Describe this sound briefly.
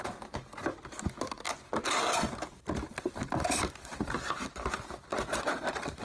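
Cardboard trading-card hobby box being opened and its foil-wrapped card packs taken out and handled.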